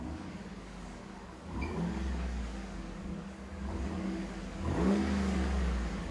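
2012 Cadillac Escalade ESV's 6.2-litre V8 on its stock exhaust, before the Flowmaster Flow FX muffler: idling, then revved twice, about one and a half seconds in and again about four and a half seconds in, each rev held briefly and dropping back toward idle.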